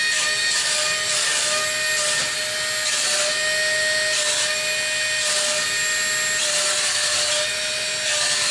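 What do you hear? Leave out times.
SZJJX wall-climbing RC car's suction fan running with a steady high whine and hiss, holding it to the wall, while its small drive motors buzz in repeated short spurts as it is steered about.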